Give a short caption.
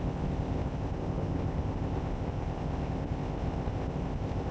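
Touring motorcycle's engine running steadily at cruising speed, with wind rushing over a microphone mounted on the bike.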